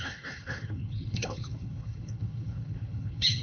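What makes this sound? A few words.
duck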